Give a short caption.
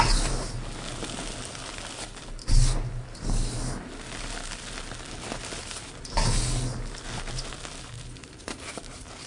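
Reformed gym chalk block being crushed and crumbled by hand into a metal bowl of loose chalk powder: a steady crackly crumbling, broken by about five louder crunches as chunks break apart.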